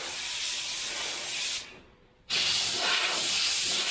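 Airbrush spraying, a steady hiss of air and paint that cuts off for about half a second around two seconds in as the trigger is let go, then starts again a little louder.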